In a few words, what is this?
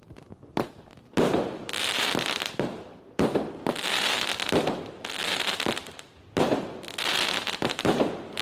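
fireworks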